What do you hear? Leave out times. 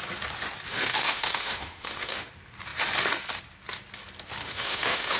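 Clear plastic packaging crinkling and rustling in irregular bursts as it is handled and pulled open around a new fog lamp cover.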